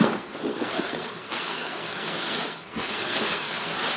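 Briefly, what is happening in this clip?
Packaging rustling and crinkling as it is handled and unwrapped, in uneven swells.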